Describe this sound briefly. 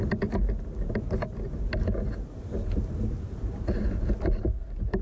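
Wind rumbling on the microphone and water lapping against a plastic sit-on-top kayak, with scattered knocks and clicks as gear and fish are handled on the deck.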